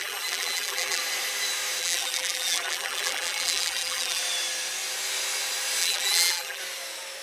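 Festool plunge-cut track saw crosscutting two stacked sheets of half-inch maple plywood along its guide rail. The motor whines steadily through the cut, then winds down with a falling pitch near the end.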